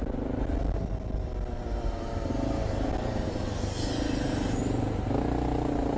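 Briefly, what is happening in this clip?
Motorcycle engine running while riding through city traffic, its pitch shifting as the bike speeds up and slows.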